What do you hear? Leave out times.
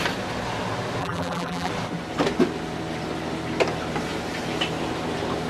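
Steady electric motor hum.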